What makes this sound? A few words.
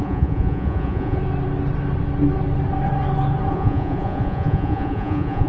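train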